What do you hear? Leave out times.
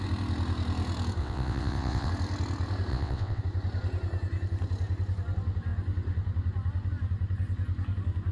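ATV engine running and revving as the machine is ridden through mud, its pitch rising and falling with the throttle.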